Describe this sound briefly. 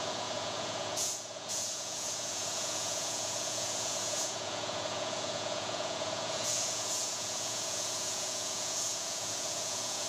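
Air compressor running steadily while a spray gun sprays a top coat of PU lacquer.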